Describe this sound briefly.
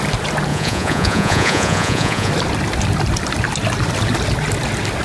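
Steady wash of gentle sea water against a rocky shoreline, with a faint low hum underneath and a few faint ticks.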